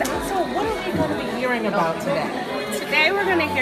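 People talking: speech and chatter in a large room, with no other sound standing out.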